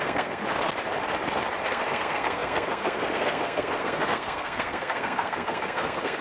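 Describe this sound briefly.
Steam-hauled passenger train heard from a coach window while under way: a dense, steady rattle of rapid beats from the 4-8-2 steam locomotive and the wheels on the rails, with wind buffeting the microphone.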